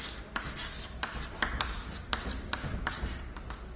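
Chalk writing on a chalkboard: a run of short, irregular scratching strokes and taps.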